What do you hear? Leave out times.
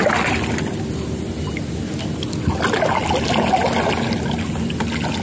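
Kayak paddle strokes.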